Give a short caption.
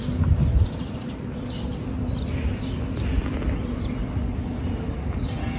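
Small birds chirping again and again in short, falling notes over a steady low hum.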